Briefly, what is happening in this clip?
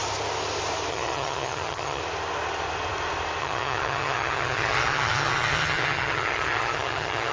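Steady drone of a vehicle travelling along a road, engine and tyre noise, swelling louder several times.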